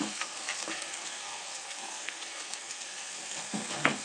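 Slices of dark and white bread frying in oil in a nonstick frying pan, giving a steady, fairly faint sizzle.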